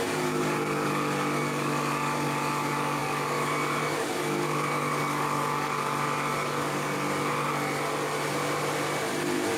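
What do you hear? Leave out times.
Corded electric jigsaw running steadily as it cuts a handle opening into the top panel of a speaker cabinet, its pitch shifting slightly a few times as the blade meets more or less resistance.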